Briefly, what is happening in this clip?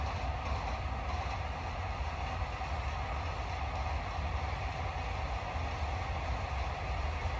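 Freight train's wagons rolling past over a bridge: a steady, loud rumble of wheels on rails.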